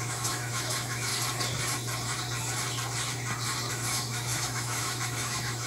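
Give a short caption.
A faint, steady low hum under a light scratchy hiss, unchanging throughout.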